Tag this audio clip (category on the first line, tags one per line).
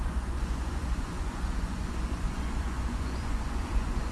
Soundscapes > Nature
soundscape
raspberry-pi